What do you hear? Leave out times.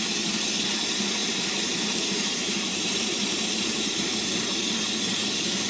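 Live steam injector on a model steam locomotive working, a steady watery hiss as it feeds water into the boiler.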